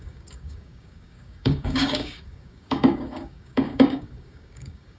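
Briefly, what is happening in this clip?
Fishing pliers and a pair of scissors being handled.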